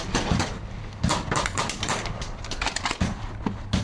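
Irregular sharp snaps and clicks of airsoft gunfire, coming singly and in quick clusters of several.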